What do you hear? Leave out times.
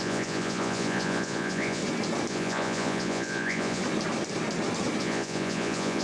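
Steady hissing and whooshing of the parlour's milking machines running.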